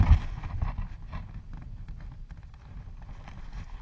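Wind rumbling on an action camera's microphone outdoors, with a loud gust-like burst at the start, then light knocks, rustles and clicks of handling as a caught bass is lifted and held.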